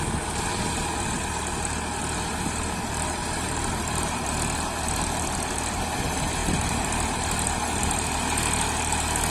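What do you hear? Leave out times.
Small diesel tractor on cage wheels running steadily under load as it churns through a flooded paddy field.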